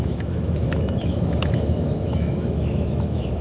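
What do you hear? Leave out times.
Young chickens peeping in short chirps over a steady low background rumble.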